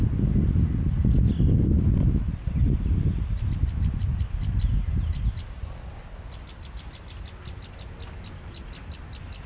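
Wind buffeting the microphone with an irregular low rumble that dies away about five and a half seconds in, and a bird calling in a fast even run of short high chirps, about five a second, clearest near the end.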